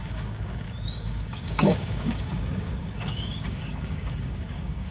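Two short, high, rising animal squeaks about two seconds apart, with a single thump between them.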